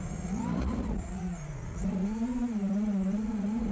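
FPV racing quadcopter's motors and propellers buzzing loudly as heard from its onboard camera, the pitch rising and falling with the throttle and stepping up about two seconds in. Wind rumbles on the microphone underneath.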